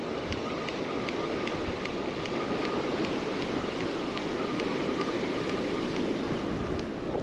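Ocean surf breaking with wind on the microphone, under a regular run of light ticks, about three a second, from a spinning reel being cranked as a hooked whiting is reeled in.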